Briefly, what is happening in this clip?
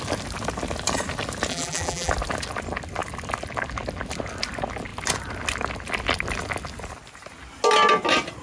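A large aluminium pot of lamb and vegetable stew, cooking in its own juices with no water added, bubbling and simmering with a dense crackle.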